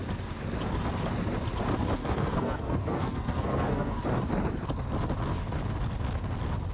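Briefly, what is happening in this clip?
Trail motorcycle being ridden, heard from a helmet camera: the engine runs under loud wind rush on the microphone.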